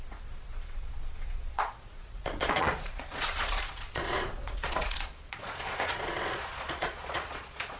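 Plastic wrapping and cardboard packaging rustling and crinkling as items are handled in a box, starting about two and a half seconds in.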